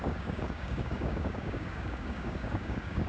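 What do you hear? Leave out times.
Wind buffeting the microphone over the steady road noise of a moving car, with a heavy low rumble and crackling gusts.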